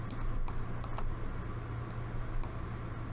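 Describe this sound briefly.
Irregular clicks of a computer mouse and keyboard, scattered singly and in short clusters, over a steady low hum.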